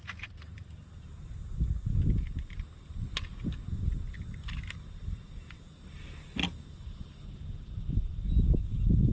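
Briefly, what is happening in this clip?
Scattered clicks and knocks of handling as a bass is hung on a hand-held fish scale.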